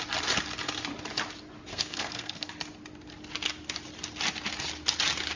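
Knife sawing through a pan of baked brownies on parchment paper: an irregular series of short, dry scraping strokes as the blade cuts the crust and rasps against the paper.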